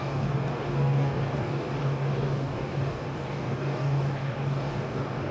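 A low mechanical hum, steady in pitch and swelling slightly every second or two, over an even rumble, like a motor or engine running.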